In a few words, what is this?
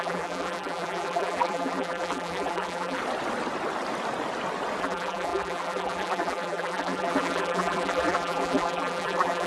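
river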